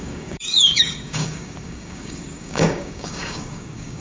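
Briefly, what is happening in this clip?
Kitchen knife cutting a pumpkin on a wooden cutting board.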